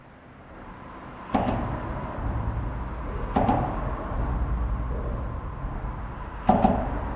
Garrison, NY, USA - Under the Route 9D Bridge
Sounds of traffic under the Route 9D bridge.